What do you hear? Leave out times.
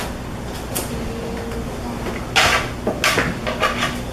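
Kitchen knife cutting yellow squash on a plastic tray.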